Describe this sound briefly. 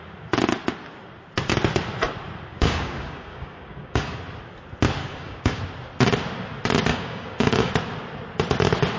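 Daytime aerial fireworks shells bursting overhead.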